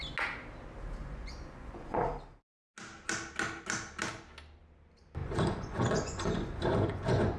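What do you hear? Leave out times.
Woodworking lathe work on a pale hardwood blank.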